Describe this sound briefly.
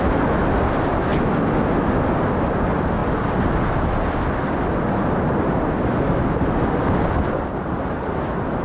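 Whitewater rapids at high water rushing close around a kayak.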